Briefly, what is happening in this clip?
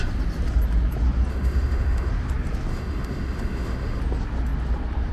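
Street traffic noise from a wide city road: a steady low rumble of passing vehicles.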